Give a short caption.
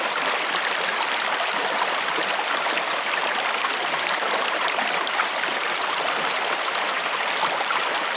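Steady sound of flowing water, like a small stream, an even hiss with fine faint ticks and no change in level.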